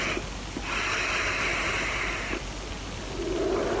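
Breathy hiss of a drag on a dual-coil rebuildable vape and the long exhale of vapour. The second hiss lasts nearly two seconds.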